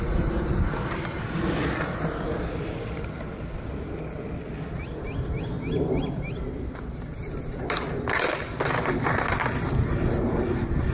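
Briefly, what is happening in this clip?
Skateboard wheels rolling on concrete with a low rumble.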